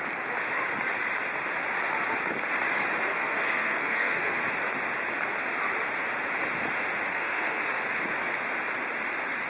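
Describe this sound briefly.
Heavy wind-driven rain pouring down steadily, a dense even hiss.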